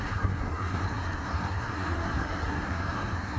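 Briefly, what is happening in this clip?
Motorcycle riding at highway speed: a steady rush of wind buffeting the camera microphone, with the engine and tyre noise running underneath.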